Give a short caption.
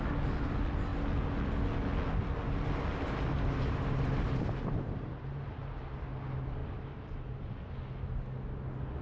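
Wind rushing over the microphone while riding a Onewheel GT, with a steady low hum from the board's hub motor.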